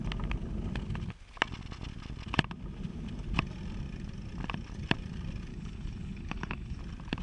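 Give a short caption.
Wind and road rumble on the microphone of a bicycle-mounted camera while riding, with irregular clicks and rattles from the bike and camera mount over bumps in the road.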